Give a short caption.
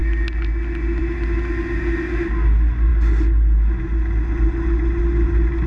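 GAZ-53 truck's engine at full rally pace, heard from inside the cab.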